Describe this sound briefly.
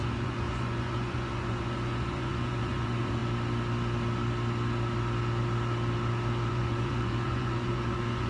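A steady low mechanical hum, a motor running continuously with a few fixed tones in it.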